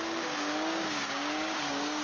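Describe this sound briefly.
Rally car engines revved up and down hard while sliding: first a Lada 2107 sliding on gravel, its engine pitch rising and falling in long sweeps. After a cut, a BMW E30 drifting on tarmac, engine bouncing in quicker rises and falls against tyre squeal.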